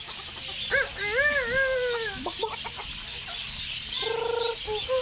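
Chickens calling and clucking: a long wavering call about a second in, several short calls, and a quick rattling trill past the middle, over a steady high hiss.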